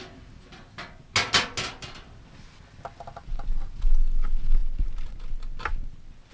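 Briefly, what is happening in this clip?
A metal baking tray of baked potatoes being carried to a table and set down.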